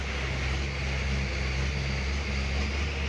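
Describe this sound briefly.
Long-tail boat's engine running steadily as the boat cruises along a canal: a low, even hum with a steady hiss of water and wind above it.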